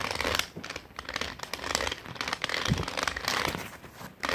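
Close rustling and scratching handling noise as Barbie dolls are moved about right at the phone's microphone, their hair and plastic brushing against it in irregular crinkly scrapes.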